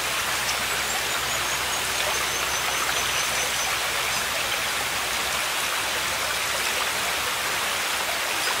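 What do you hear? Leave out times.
River current flowing over shallow riffles: a steady, even rushing of water.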